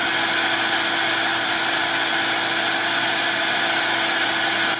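Shop vacuum running steadily, an even rushing hiss with a constant motor hum; it drops a little in level near the end.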